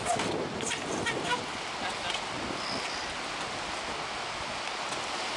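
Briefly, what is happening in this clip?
Wind buffeting the camcorder microphone.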